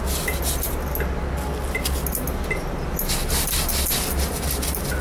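Small brush scrubbing a plastic washing-machine lint filter: a run of short, irregular scratchy strokes over a low steady hum.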